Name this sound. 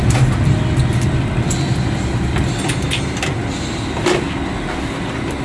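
suction machine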